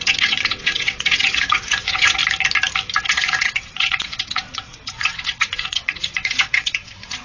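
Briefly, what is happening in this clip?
Chicken deep-frying in hot oil.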